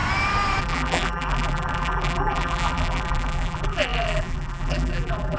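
Short high-pitched calls and squeals from a young child, a few falling in pitch, around the middle and near the end, over a heavy steady low rumble of wind on the microphone.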